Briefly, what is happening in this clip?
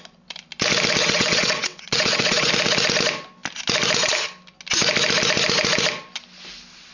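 Nova N1 mechanical paintball marker fired in rapid strings.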